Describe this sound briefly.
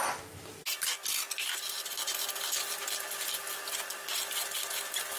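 Crisp cuts and snaps of fennel stalks being trimmed off the bulb with a kitchen knife, in a string of sharp clicks and knocks as pieces drop into a plastic bowl.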